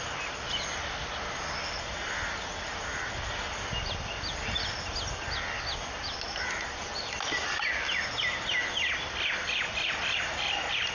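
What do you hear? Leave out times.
Several birds calling outdoors.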